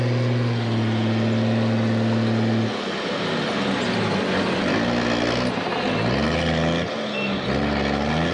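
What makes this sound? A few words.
dump truck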